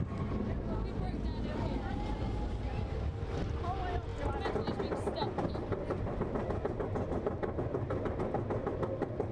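Steel roller coaster train rolling along the track, then engaging the lift-hill chain about four seconds in. A rapid, steady clicking of the anti-rollback ratchet follows over a low rumble as the train climbs.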